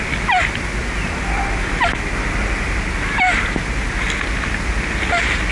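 An animal calling four times, each call short and falling steeply in pitch, about every one and a half seconds, with two sharp clicks between them.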